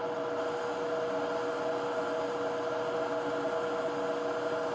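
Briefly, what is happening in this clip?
Hot air rework station blowing steadily at an airflow setting of 40, a constant hiss with a steady whining hum, while its nozzle heats a NAND chip to reflow the solder balls under it.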